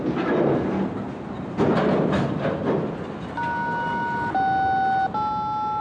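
Freight train of flatcars loaded with rail rolling slowly past, its wheels rumbling and clattering. From about three and a half seconds in comes a loud squeal that jumps between four pitches, roughly once a second.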